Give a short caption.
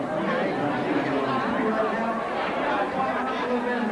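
Crowd chatter: many people talking at once, a steady babble of overlapping voices with no single voice standing out, on the muffled sound of an old VHS camcorder tape.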